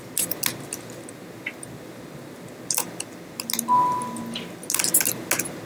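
Computer keyboard keys pressed one at a time, sparse quiet clicks at uneven spacing, coming more often toward the end as text is deleted.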